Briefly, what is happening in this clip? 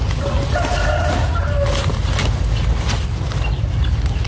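Hands rustling and snapping through a clump of tall grass stalks, with short crackles throughout.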